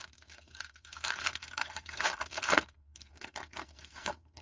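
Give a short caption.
Foil wrapper of a Pokémon booster pack being torn open by hand.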